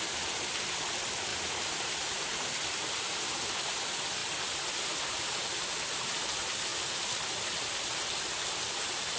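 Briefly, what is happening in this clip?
Artificial waterfall: thin streams of water falling down a rock face and splashing onto the rocks below, a steady, even rush.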